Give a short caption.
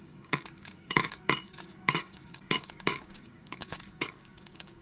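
Hard household objects being handled, clinking and knocking like dishes or cutlery.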